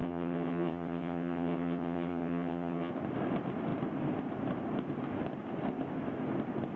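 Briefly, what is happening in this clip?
Fireworks going off in the distance, heard as a continuous dense rumble and crackle.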